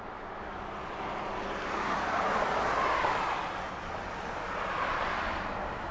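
Passing road traffic: the tyre hiss of cars going by on wet pavement, swelling loudest in the middle and again near the end, over a faint steady low hum.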